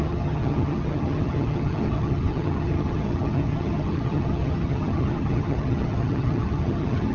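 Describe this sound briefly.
Steady low rumble of road and engine noise inside a car's cabin while driving in traffic.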